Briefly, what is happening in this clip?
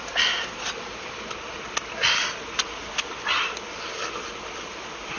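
Machete blade slicing and scraping the rind off a pineapple in short, irregular strokes, over a steady background hum.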